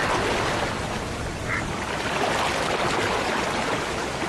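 River water splashing and rushing, with a couple of faint short calls.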